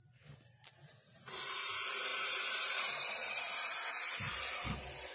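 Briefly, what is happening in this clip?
Barn owl chicks hissing.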